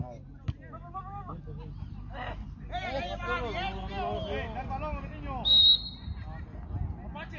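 Distant voices of players and onlookers calling out, then one short, loud, high referee's whistle blast a little before six seconds in, stopping play.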